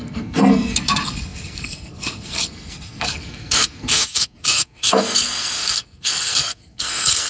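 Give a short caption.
Aerosol can of brake cleaner spraying in many short bursts, a hiss broken by brief stops between them.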